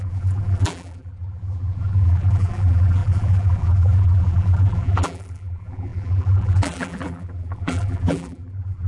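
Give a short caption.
Metal clicks, clanks and rattles of an aluminium livestock trailer's rear door and its rod latch being worked by hand. They come in a few clusters over a steady low hum that drops out briefly several times.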